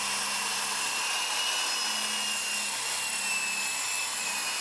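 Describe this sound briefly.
Handheld rotary polisher with a buffing pad running at a steady speed, buffing compound on a wood trim panel to a gloss.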